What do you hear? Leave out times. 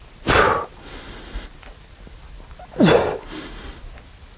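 A man's sharp, forceful breaths and grunts of effort as he unracks and squats a loaded barbell.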